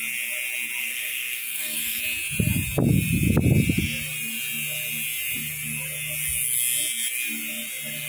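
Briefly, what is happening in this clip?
Cosmetic tattoo machine (permanent-makeup pen) running with a steady, high-pitched buzzing whine.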